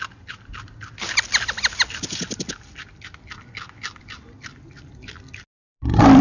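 A rabbit chewing, a run of crisp crunching clicks several times a second, then after a brief pause a lion's loud rough roar lasting about a second and a half.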